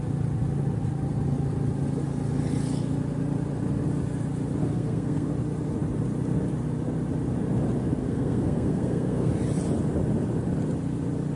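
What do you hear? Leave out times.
Motorcycle engine running steadily at cruising speed, heard from on the moving bike with wind and road rumble.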